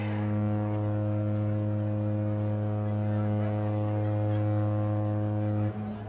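Cruise ship's horn sounding one long, steady, deep blast that stops abruptly near the end.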